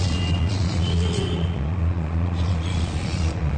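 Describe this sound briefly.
Fingers peeling the skin off a taro (elephant ear) stem.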